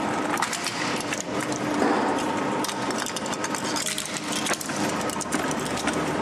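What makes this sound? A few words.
shredder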